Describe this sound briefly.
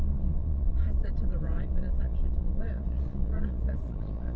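A car driving along at low speed: a steady, low engine and road rumble.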